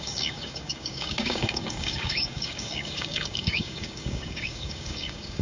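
Small birds chirping in short scattered calls over a low outdoor rumble, with one sharp click about one and a half seconds in.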